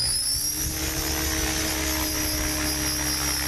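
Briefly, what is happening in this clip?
HobbyKing HK 600GT electric RC helicopter on a 6-cell pack, its motor whining high and steady as the rotor finishes spooling up and it lifts into a hover.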